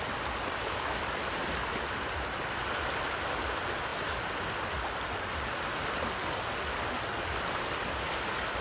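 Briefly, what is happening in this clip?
Fast, rough river current rushing past a steep bank: a steady, unbroken wash of moving water.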